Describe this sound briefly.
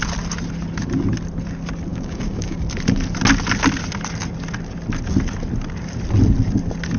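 Live blue crabs being dumped out, their shells and claws clattering and scraping irregularly against the container and each other, with several louder rattling bursts.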